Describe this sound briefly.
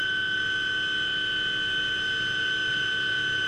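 Hughes OH-6A helicopter heard from inside its cockpit: the Allison T63 turboshaft's steady high whine, two steady tones, over a low rumble from the rotor.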